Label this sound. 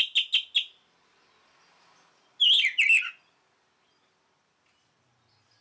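thrush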